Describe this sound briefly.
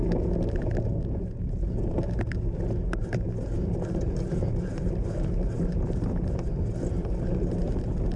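Cyclocross bike ridden fast over rough off-road ground: a steady low rumble of wind and tyres, with frequent sharp rattles and clicks from the bike.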